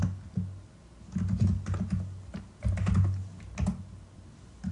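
Computer keyboard typing, the keystrokes clicking in short runs with brief pauses between them.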